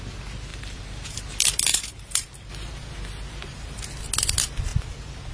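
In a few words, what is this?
crackling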